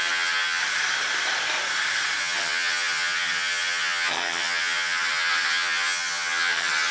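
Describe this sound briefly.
Dental suction tube in a child's mouth during a tooth extraction, running as a steady hiss.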